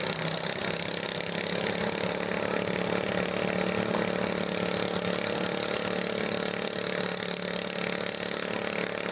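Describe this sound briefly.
Garden tractor engine running steadily.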